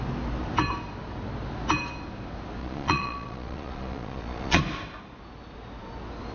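Four hammer blows on a stuck front brake rotor, about a second apart, each with a short metallic ring. The fourth blow is the loudest. The rotor is seized on the hub and is being knocked loose.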